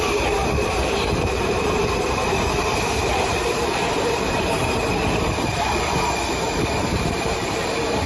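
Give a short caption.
Washington Metro train rolling in along the platform and slowing: a steady rumble of wheels on the rails.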